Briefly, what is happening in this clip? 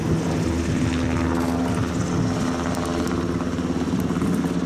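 Steady drone of a running engine.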